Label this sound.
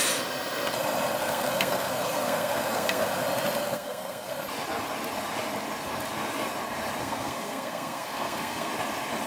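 cooking pot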